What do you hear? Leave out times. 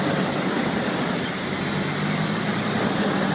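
Tractor-driven wood chipper running and chipping logs, a steady loud roar with a high whine that dips briefly now and then as the wood is taken in.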